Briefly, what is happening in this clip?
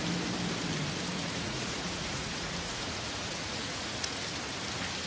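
Steady heavy rain falling, an even hiss of drops on hard surfaces.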